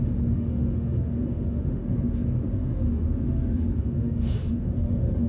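Steady low rumble of a car driving slowly, with engine and road noise heard inside the cabin, and a brief hiss about three-quarters of the way through.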